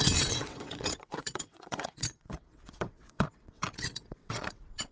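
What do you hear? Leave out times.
Small pieces of scrap steel clinking and clattering against each other and the wooden workbench as they are handled and sorted by hand.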